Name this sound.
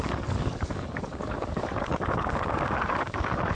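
wind and water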